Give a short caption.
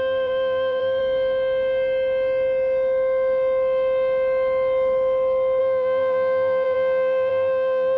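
American Signal T-128 rotating outdoor warning siren sounding a steady alert tone.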